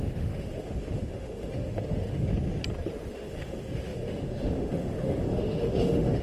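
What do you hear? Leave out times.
Wind buffeting a GoPro's microphone as it moves down a groomed ski run, with skis scraping over the snow.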